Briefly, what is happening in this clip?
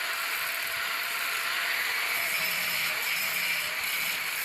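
Electric angle grinder with an abrasive disc grinding the welded joint of a curved steel blade: a steady, high-pitched whine and grinding noise without a break.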